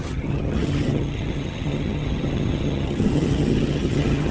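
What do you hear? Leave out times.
Wind from a paraglider's flight buffeting the pole-mounted camera's microphone.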